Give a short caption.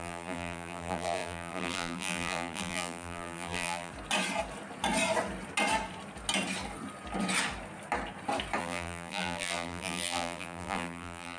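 A metal spatula scrapes and clatters against a metal cooking pan as thick, bubbling curry gravy is stirred, over a light sizzle. The strokes come in quick irregular runs.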